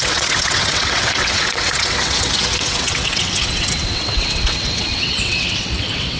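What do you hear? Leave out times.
Eggs frying in bacon grease in a cast-iron skillet, crackling and spitting.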